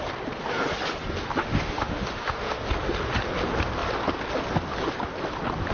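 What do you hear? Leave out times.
Sea water sloshing and splashing, with wind buffeting the microphone.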